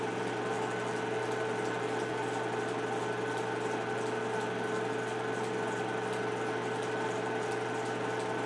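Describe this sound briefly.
Film projector running with a steady mechanical whir and a constant hum.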